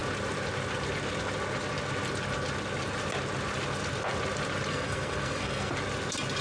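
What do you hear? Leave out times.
A meat and vegetable stew sizzling and simmering in a cast-iron Dutch oven, with a steady hum underneath. It is stirred with a wooden spatula, and a few short clicks and knocks come from it on the pot.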